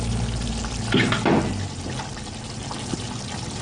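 Gravy simmering and bubbling in a pan. A little over a second in come two brief, loud noises close together.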